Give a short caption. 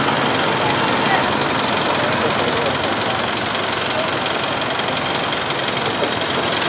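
Busy roadside noise around a bus: steady traffic and engine noise mixed with the voices of a crowd.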